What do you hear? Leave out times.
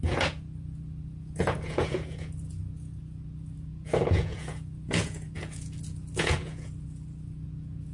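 Loose metal earrings clicking and clinking against each other and a hard surface as they are picked through and set down by hand, in a string of short, sharp, irregular clicks.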